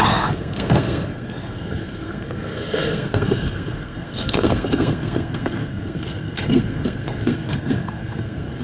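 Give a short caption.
Close-up eating sounds of pani puri: crisp puris crunching and being chewed, with scattered sharp clicks and scrapes of fingers picking food off a steel plate.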